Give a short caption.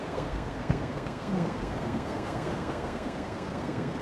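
Sea waves breaking and washing over a rocky shore.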